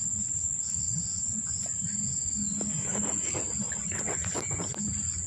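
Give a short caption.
Steady high-pitched drone of insects, one unbroken tone.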